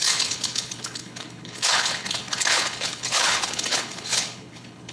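A trading-card pack wrapper being crinkled and torn open by hand, in a run of crackly rips, the loudest about two and three and a half seconds in.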